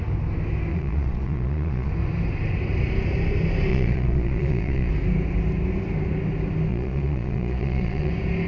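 Steady low mechanical rumble with a faint hum, with a hiss that swells about three and a half seconds in and again near the end.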